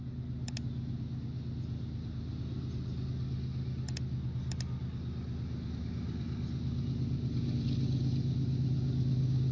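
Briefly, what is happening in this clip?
Diesel locomotive hauling a passenger train, its engine drone growing steadily louder as it approaches.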